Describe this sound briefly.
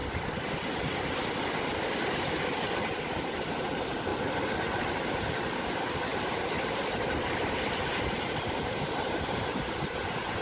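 Small lake waves breaking and washing up a sandy shore in a steady, unbroken rush of surf.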